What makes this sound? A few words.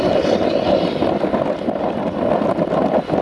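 forage harvester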